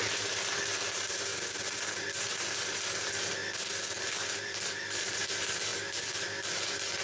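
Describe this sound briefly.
MIG welding arc on aluminium.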